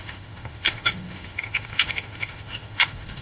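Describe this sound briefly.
Hand ratchet clicking in short runs as 10 mm radiator mounting bolts are backed out, with scattered metal clinks from the tools between runs.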